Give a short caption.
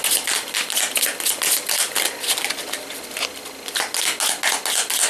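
A deck of divination cards shuffled by hand.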